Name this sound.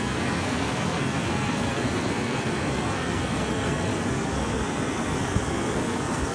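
weir water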